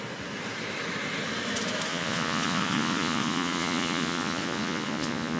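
A passing motor vehicle: a steady running noise that swells to its loudest about halfway through and slowly fades, with a couple of faint ticks.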